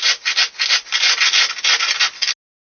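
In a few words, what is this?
hand abrading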